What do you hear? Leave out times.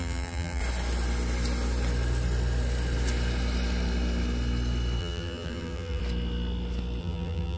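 A 2021 Frigidaire window heat pump running with its outdoor coil iced over during a defrost cycle: a steady compressor hum with a faint high whine.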